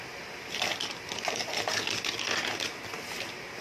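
Irregular light clicks and rattles of small hand tools and LED bulb parts being handled, mostly between about a half and two and a half seconds in.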